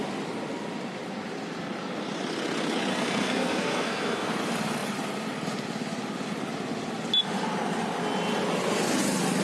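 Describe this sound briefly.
Road traffic passing: motorcycle and other vehicle engines with tyre noise, a steady mixed rumble that swells and fades.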